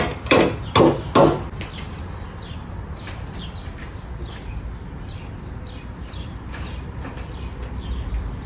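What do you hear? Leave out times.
A few knocks of wooden boards being handled.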